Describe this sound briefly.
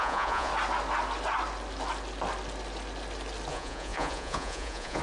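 Tomato sauce sizzling in a frying pan while a wooden spoon stirs it.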